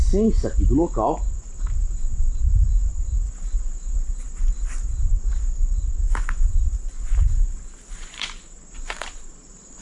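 Night insects singing in a steady high-pitched drone. A voice is heard briefly in the first second or so, a low rumble runs under most of it, and a few sharp clicks come in the last few seconds.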